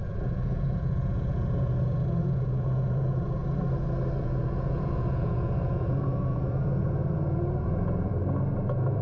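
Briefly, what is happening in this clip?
Kawasaki Teryx4 side-by-side's V-twin engine running continuously while driving.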